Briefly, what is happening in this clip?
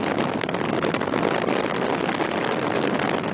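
Steady rushing road and wind noise of a car in motion, even and unbroken, with no thunder claps.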